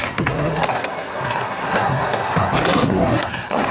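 Small hard wheels of a stunt scooter rolling over skatepark concrete and wooden ramps, with repeated sharp knocks and clacks of the deck and wheels hitting the surfaces.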